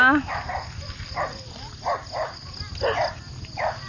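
A dog barking in the distance, about five short barks spaced irregularly, over a steady high chirring of insects. A woman's voice trails off at the very start.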